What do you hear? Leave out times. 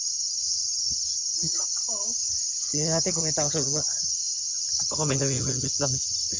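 Loud, steady, high-pitched chorus of insects droning without a break.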